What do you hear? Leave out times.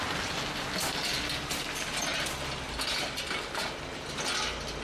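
A vehicle engine running steadily.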